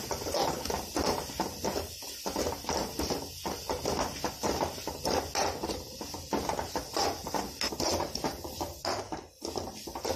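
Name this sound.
spoon in pan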